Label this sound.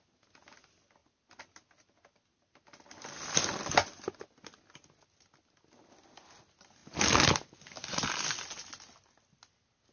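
plastic packaging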